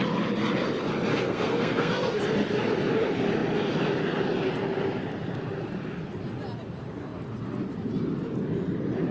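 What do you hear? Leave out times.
Unlimited hydroplanes racing past at speed.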